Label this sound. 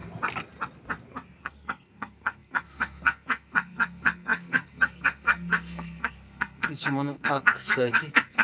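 sheep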